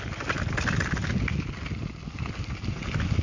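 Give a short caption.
Bicycle riding over a gravel dirt track.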